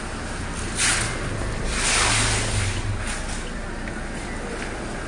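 Steady low hum that swells for a second or so in the middle, with a few brief soft hissing rustles over it.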